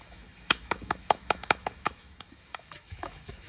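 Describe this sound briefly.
Hands handling items inside an aluminium pot.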